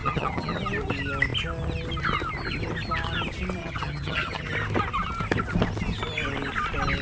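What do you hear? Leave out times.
A large flock of hens and young chickens clucking and chirping without pause while they feed.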